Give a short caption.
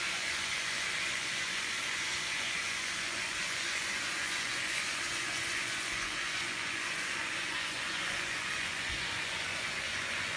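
Water running from a handheld shower head into an inflatable baby bath.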